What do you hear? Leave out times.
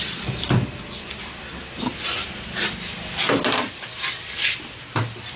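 Irregular clicks, knocks and scraping of hands and a screwdriver working a hose clamp and a ribbed rubber air intake hose loose from a plastic air filter box.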